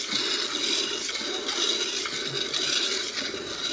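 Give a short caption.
Cow being milked by hand: streams of milk squirting into an aluminium pail already part-full of milk, making a steady hissing splash.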